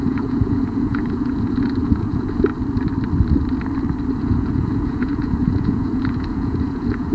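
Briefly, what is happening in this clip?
Muffled underwater noise picked up by a FujiFilm FinePix XP140's built-in microphone while submerged.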